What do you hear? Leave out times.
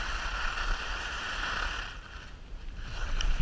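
Skis sliding on snow, with wind rumbling on the action camera's microphone.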